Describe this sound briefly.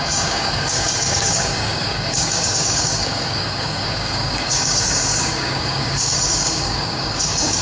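Outdoor insect chorus.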